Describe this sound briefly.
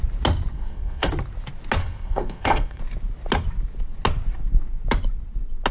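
Axe chopping wood.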